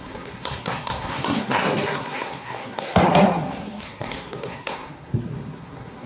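Microphone handling noise: a run of taps and thuds, loudest about three seconds in.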